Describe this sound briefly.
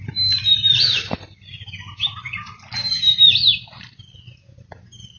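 Birds calling.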